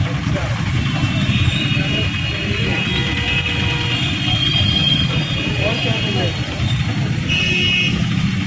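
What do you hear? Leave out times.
Street traffic in a jam, with motorbike, scooter and car engines running and people's voices in the background. Now and then short, steady, high-pitched beeps, like vehicle horns, sound over it.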